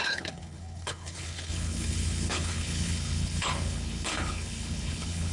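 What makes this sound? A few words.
griddle sizzle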